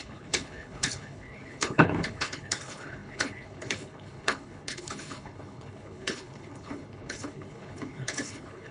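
A steel spoon clinking and scraping against the inside of a stainless-steel pressure cooker while chopped vegetables are stirred into tomato sauce: irregular knocks throughout, with a heavier one about two seconds in.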